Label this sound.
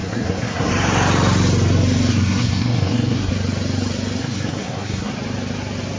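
vehicle engine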